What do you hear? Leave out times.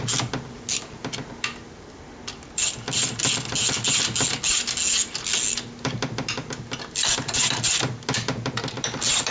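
Hand ratchet wrench clicking in quick runs of rapid clicks with short pauses between, as bolts are run into a shovelhead engine's crankcase.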